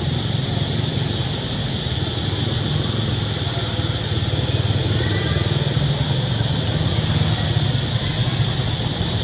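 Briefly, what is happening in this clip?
Steady outdoor background noise: a low rumble under an even hiss.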